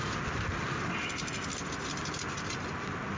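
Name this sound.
wood handling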